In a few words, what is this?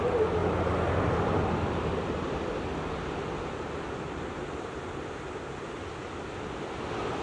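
surf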